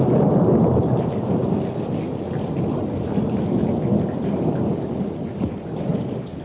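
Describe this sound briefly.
Steady rain falling.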